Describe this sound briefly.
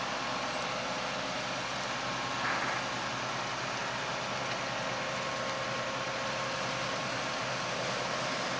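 Diesel engines of a tracked excavator and a farm tractor running steadily while the excavator loads a slurry spreader, with three brief knocks.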